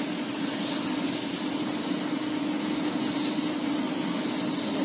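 Small gravity-feed automotive spray gun hissing steadily as compressed air atomises paint onto a car fender, over a steady low hum.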